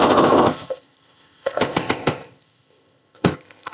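Sewing machine stitching at speed during free-motion thread painting, stopping less than a second in. A few light clicks and taps follow in two short clusters.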